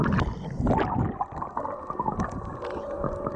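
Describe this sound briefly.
Muffled underwater sound picked up through a waterproof camera housing: water gurgling and sloshing, with irregular knocks and rustles as the camera moves among the rocks, and a few faint steady hums.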